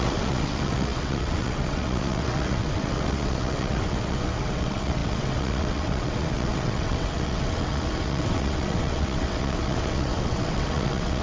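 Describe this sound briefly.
BMW S1000RR's inline-four engine running at road speed under heavy wind rush over the microphone.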